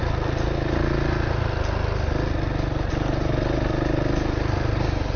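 KTM 690 Enduro's single-cylinder engine running steadily under way as the bike rides a rough dirt road.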